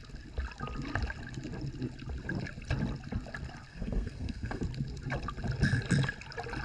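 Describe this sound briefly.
Underwater sound of scuba diving: divers' exhaled bubbles gurgling in irregular surges.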